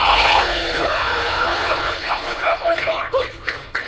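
Voices screaming and wailing in long, gliding cries rather than words.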